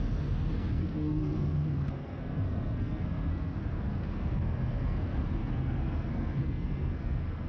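Outdoor street ambience dominated by a steady low rumble of road traffic, with a brief engine tone passing about a second in.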